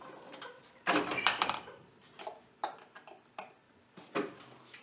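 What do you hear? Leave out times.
Ride-on mower seat being swung down on its hinge over the control panel and handled: a series of separate knocks and clunks.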